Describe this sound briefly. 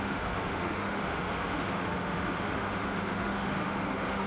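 Diamond DA42 twin-engine aircraft heard from inside the cabin on final approach: the engines and propellers make a steady, unchanging drone with a low hum, over a constant rush of noise.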